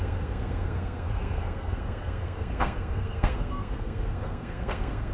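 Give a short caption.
Third-class train of Thailand's Eastern Line running along the track, a steady low rumble and rattle heard from aboard.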